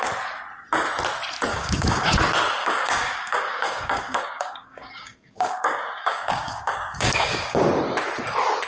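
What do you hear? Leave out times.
Table tennis rallies: a celluloid/plastic ball clicking sharply off rubber-faced paddles and the table in quick regular runs of topspin strokes, broken off several times by short silent gaps.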